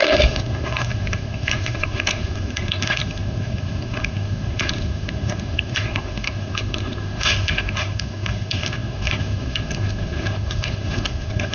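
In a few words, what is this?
bolts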